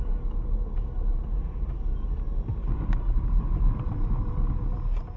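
A car driving in city traffic, heard from inside its cabin: a steady low engine and road rumble. A sudden loud knock comes near the end.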